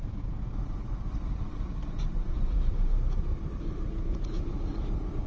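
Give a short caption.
Inside a Suzuki Alto crawling in traffic: a low, steady engine and road hum heard through a dashboard camera's microphone.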